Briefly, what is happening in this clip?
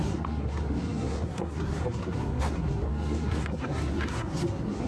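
Handling sounds of small products being unpacked and used by hand: scraping and sharp clicks, with a few short stretches of hissing, over a steady low hum.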